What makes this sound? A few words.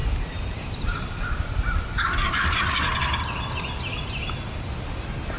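turkey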